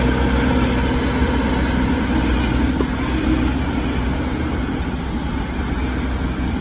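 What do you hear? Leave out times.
Heavy diesel engines of earthmoving machinery running steadily, a deep rumble with a steady engine hum.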